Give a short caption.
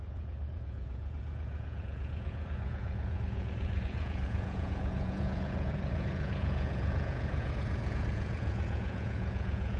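Taiwan Railways R100 diesel-electric locomotive hauling a train of coaches past.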